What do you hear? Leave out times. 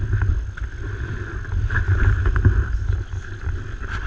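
Paddle strokes in water and water splashing and lapping around an inflatable stand-up paddle board.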